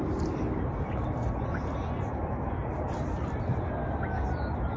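Steady low outdoor background noise with a few faint, short bird chirps in the second half.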